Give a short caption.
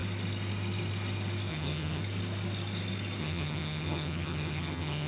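Marine reef aquarium's pumps running with a steady low hum, under an even wash of moving, trickling water.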